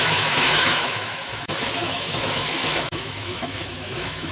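Marinated mutton sizzling in hot oil with browned onions in a non-stick pan as it is stirred with a wooden spatula, at the start of dry-frying (kosha) the meat in its spices. The sizzle is louder for about the first second, then settles quieter.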